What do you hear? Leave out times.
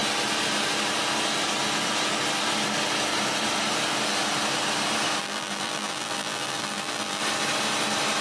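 Steady rushing noise of workshop dust extraction and power sanding on a wood lathe, with a faint steady hum under it.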